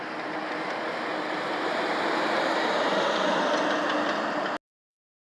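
A truck approaching on the road, its engine and tyre noise growing steadily louder, then cut off suddenly about four and a half seconds in.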